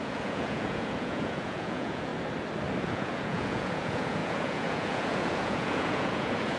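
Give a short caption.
Pacific Ocean surf breaking on a sandy beach.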